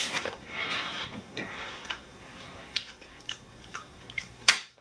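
Close-miked chewing of a mouthful of creamy penne pasta: wet mouth sounds and small smacking clicks, with airy, hissing breaths, and one sharp click near the end.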